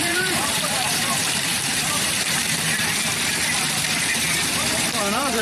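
Steady rush of flowing river water, with men's voices talking faintly in the background and a voice coming up more clearly near the end.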